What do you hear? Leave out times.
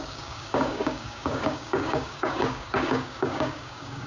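Diced onions being scraped off a plastic cutting board into a hot frying pan: a run of quick taps and scrapes.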